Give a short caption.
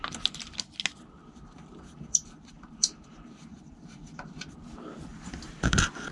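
Allen key turning small screws out of a bicycle frame.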